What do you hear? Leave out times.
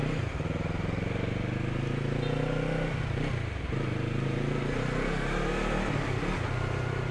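Yamaha MT-03's 321 cc parallel-twin engine on the move, its revs rising and falling again and again with throttle and gear changes.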